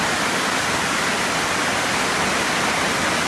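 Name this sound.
river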